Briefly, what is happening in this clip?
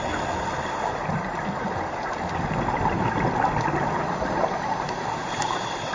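Scuba diver breathing through a regulator underwater: a short hiss on each inhale.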